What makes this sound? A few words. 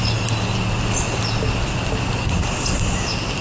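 sparrow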